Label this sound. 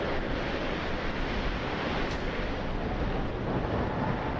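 jet engine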